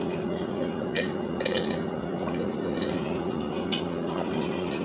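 Sipping a drink from a stemmed glass: a few faint wet sips and small clicks, over a steady low hum.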